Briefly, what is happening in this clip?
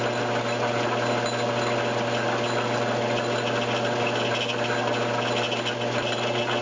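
Logan 922 metal lathe running with the half nut engaged, a steady hum and whine, as a single-point tool takes a light threading pass.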